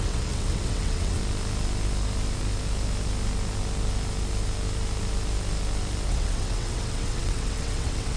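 Steady hiss with a low hum and a few faint steady tones, and nothing else: the background noise of an old analogue TV recording.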